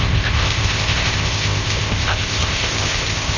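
Heavy rain drumming on a car's roof and windshield, heard from inside the cabin over a steady low rumble from the car.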